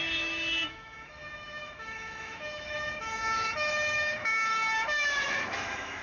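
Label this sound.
fire engine siren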